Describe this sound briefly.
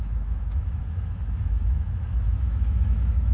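Diesel locomotive engine running in the distance with a deep, steady sound.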